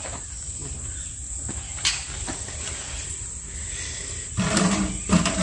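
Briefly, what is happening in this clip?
Insects trilling in a steady high drone.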